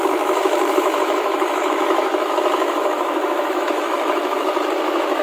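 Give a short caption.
Diesel engines of a JCB 3DX backhoe loader and a Swaraj tractor running steadily while the backhoe digs and loads earth into the trolley.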